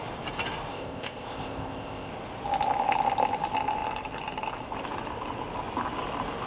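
Hot water poured from a kettle into a ceramic mug of coffee granules, starting suddenly about two and a half seconds in and running on steadily, with a tone that edges up slightly as the mug fills. A couple of light clicks come before the pour.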